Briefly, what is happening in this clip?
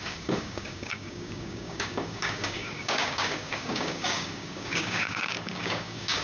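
Scattered soft rustles and taps from sheer curtains being pushed aside, camera handling and footsteps on a parquet floor.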